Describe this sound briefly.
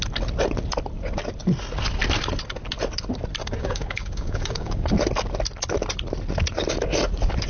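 Close-miked eating sounds of soft fruit dipped in cream: wet chewing, lip smacks and sharp mouth clicks coming irregularly, with sucking as fingers are licked.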